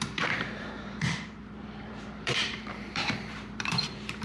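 Hand tools and a metal brake caliper clicking and knocking on a workbench: about seven sharp knocks spread over a few seconds as a bar clamp is taken off the caliper and set down and a screwdriver works at the caliper, over a steady low hum.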